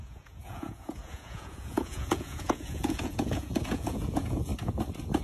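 Hard plastic sled dragged on a rope over wooden steps and grass, knocking and scraping in a rapid, irregular run of clatters as it bumps along, over a low rumble.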